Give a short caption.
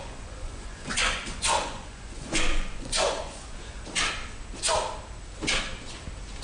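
Taekwon-Do uniforms (doboks) snapping crisply with the strikes and blocks of a pattern, about a dozen sharp snaps at uneven spacing, some in quick pairs.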